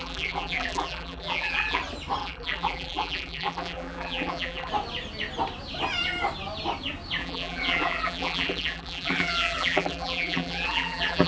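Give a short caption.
Chickens clucking, with a dense stream of high, short chirps that goes on throughout.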